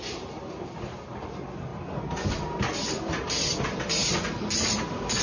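Ghost train ride car rattling along its track. A low rumble is joined about two seconds in by a regular clatter of short, hissy knocks, roughly one and a half a second, which grows louder.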